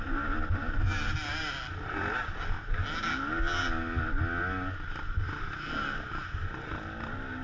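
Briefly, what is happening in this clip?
KTM 125 EXC two-stroke enduro engine revving up and down over and over as the bike is ridden hard over rough ground, with knocks from the bumps.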